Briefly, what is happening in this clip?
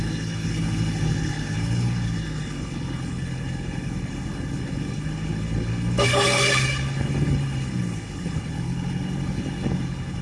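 Safari jeep's engine running steadily on the move.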